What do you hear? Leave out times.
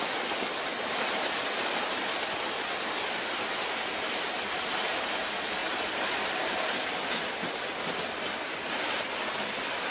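O scale Lionel and Williams model trains running on tinplate tubular track: a steady, even rushing noise of metal wheels on the tin rails and the locomotives' electric motors.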